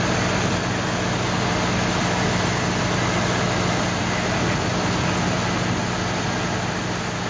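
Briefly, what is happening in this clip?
Steady drone of heavy diesel machinery running, with a constant low hum, as the truck-mounted hydraulic crane handles a drill rod.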